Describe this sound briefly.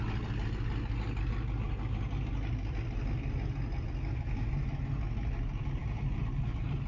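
Truck engines running at a steady idle, a constant low drone with no revving.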